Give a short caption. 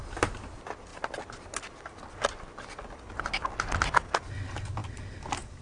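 Irregular light clicks and taps of computer parts being handled as the iMac's video card, on its metal bracket, is picked up and set into place on the logic board.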